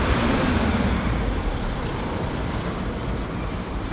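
Outdoor city street noise: a steady rumble of passing traffic that fades slowly.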